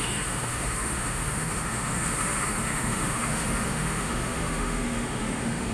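Electrolux EWF14023 front-loading washing machine running with a steady low hum and a faint hiss.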